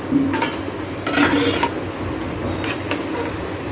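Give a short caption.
Onion bondas sizzling in hot oil in a kadai, with a metal spatula clinking and scraping against the pan several times as they are lifted out.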